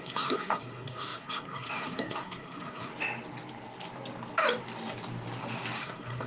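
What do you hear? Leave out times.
Close-up eating sounds: wet slurping and chewing of noodles, with forks and spoons scraping and clicking against plates.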